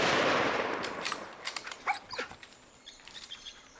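A .300 PRC rifle shot, its echo rolling away and fading over about a second and a half. A few faint clicks and short chirps follow.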